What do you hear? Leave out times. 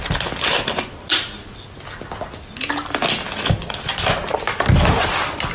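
Plastic water bottle crinkling and clicking as it is handled and drunk from, in scattered sharp crackles.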